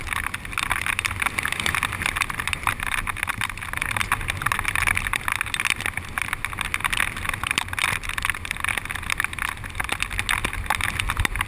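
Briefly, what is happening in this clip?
Bicycle ride on rain-soaked pavement: a steady hiss of tyres on the wet road, with many small crackles and taps.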